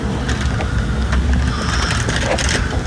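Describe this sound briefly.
A few faint, scattered clicks and knocks over a low steady hum.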